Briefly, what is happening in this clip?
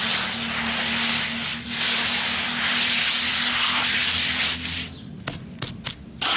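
Grainy, crumbly red dirt poured and crumbled by hand into a bowl, giving a gritty hiss that swells and fades with each handful.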